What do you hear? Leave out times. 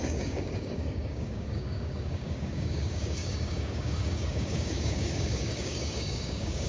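Cars of a mixed freight train rolling past at close range: a steady rumble of steel wheels on the rails. Faint high wheel squeals come and go.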